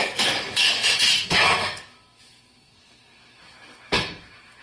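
Kitchen handling noises: a run of loud rustling and clattering in the first two seconds, then one short knock about four seconds in.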